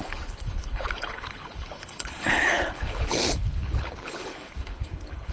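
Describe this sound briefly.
Kayak paddling: a double-bladed paddle dipping and pulling through calm water in uneven strokes, with low rumbling throughout.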